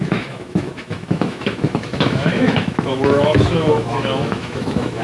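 People's voices, talking briefly about halfway through, over a string of short knocks and clatter from the rig being handled.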